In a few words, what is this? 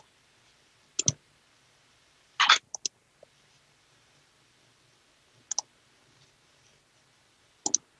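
clicks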